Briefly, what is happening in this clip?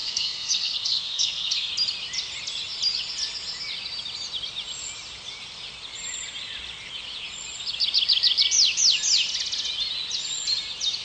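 Several birds singing at once in rapid, overlapping trills and chirps.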